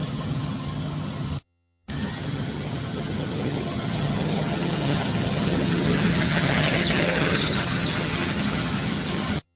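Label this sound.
traffic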